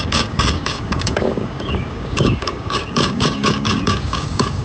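Small nuts being turned by hand off the threaded studs of a third brake light housing, giving a string of light, irregular clicks and ticks.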